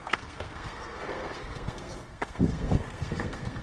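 Skateboard wheels rolling and carving on a concrete bowl: a steady rumble with scattered clicks, and a cluster of louder low thumps about two and a half seconds in.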